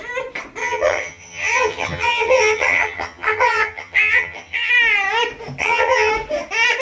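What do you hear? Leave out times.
An eight-month-old baby laughing and squealing in repeated high, warbling runs.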